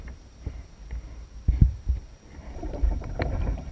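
Several dull thumps and knocks on a plastic fishing kayak as it is handled, with a short rustling stretch about three seconds in.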